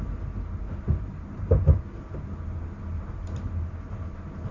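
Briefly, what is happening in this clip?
Steady low electrical hum of the recording microphone.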